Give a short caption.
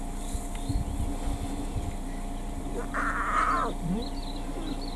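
Lion cubs calling: two mewing calls that fall steeply in pitch.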